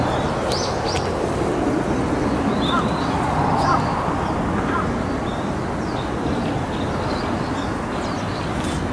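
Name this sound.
bird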